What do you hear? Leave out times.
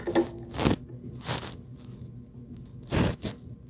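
Hand tools clinking and scraping against the metal carburetor of a Briggs & Stratton mower engine as the float bowl is loosened to drain old fuel. There are scattered short clicks.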